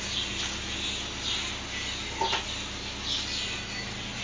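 Birds chirping in short high calls about once a second over a steady low hum, with one sharp click about halfway through.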